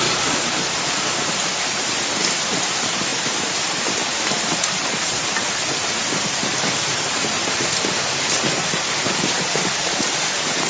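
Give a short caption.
Steady heavy rain pattering close on an umbrella, a dense even hiss of drops.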